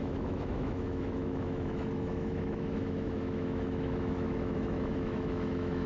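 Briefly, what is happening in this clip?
Aerolite 103 ultralight's engine and propeller running at low power while the aircraft rolls along the runway.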